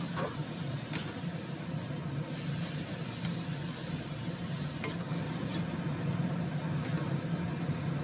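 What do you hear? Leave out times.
Yellow noodles and vegetables sizzling in a stainless steel wok as they are stir-fried with a wooden spatula, with scattered knocks and scrapes of the spatula against the pan. A steady low hum runs underneath.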